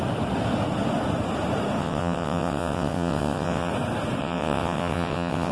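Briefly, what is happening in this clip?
Waterfall pouring steadily: a constant, even rush of falling water.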